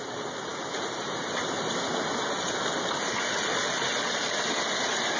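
Rain and hail coming down hard in a storm: a steady rushing hiss that builds slightly, with a few faint ticks.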